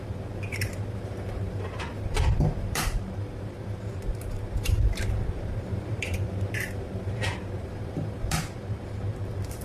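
Eggshells being cracked and pulled apart by hand over a ceramic bowl: faint, scattered sharp clicks and crackles, with a few soft knocks.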